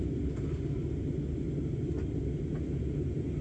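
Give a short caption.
Steady low rumble of a jet airliner's cabin in flight: engine and airflow noise heard from inside, at a window seat.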